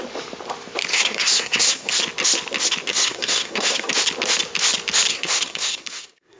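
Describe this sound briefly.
Hand-pumped trigger spray bottle misting a houseplant.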